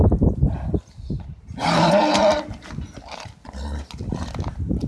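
Horses at a breeding tease: one loud squealing call about two seconds in, amid hooves stamping and shuffling. The squeals and stamping are the sign of a stallion and mare being teased before covering.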